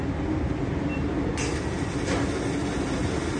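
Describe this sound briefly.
CNG filling-station machinery running during a car's fill: a steady mechanical drone with a low hum.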